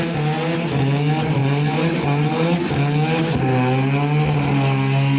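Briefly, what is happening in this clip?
Turbocharged 13B bridgeport rotary engine in a Toyota KE25 Corolla held at high revs through a long burnout.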